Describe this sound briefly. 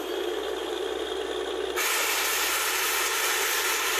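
Borewell drilling rig running, a loud steady rushing noise over a low engine hum.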